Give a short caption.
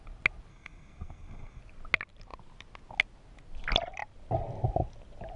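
Water sloshing and gurgling around a camera held at the surface, dipping in and out of the water, with scattered clicks and a few louder splashes.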